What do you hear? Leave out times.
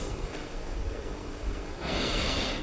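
A man breathing hard.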